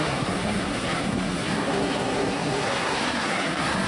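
Steady wind buffeting the microphone over the rush of choppy water.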